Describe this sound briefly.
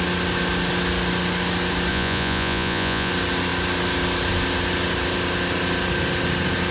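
Karcher CBC rollover car wash on its high-pressure wash pass.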